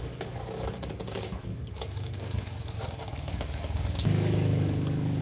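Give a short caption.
Box cutter slitting packing tape and cardboard with scraping and crackling.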